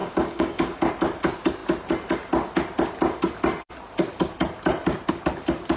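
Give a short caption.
Kitchen knife chopping fresh parsley on a wooden chopping board.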